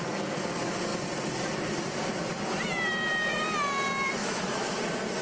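Hot-air balloon's propane burner firing in one long blast, a steady loud roar. About two and a half seconds in, a high call with several overtones rises and falls over it for about a second and a half.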